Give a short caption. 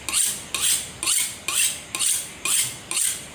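Tramontina boning knife drawn along a small Victorinox sharpening steel.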